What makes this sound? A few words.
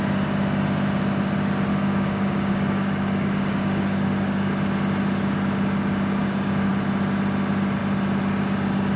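diesel truck engine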